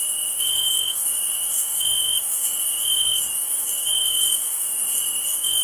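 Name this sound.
cricket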